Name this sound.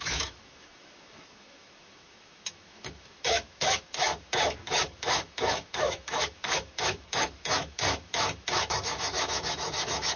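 sanding block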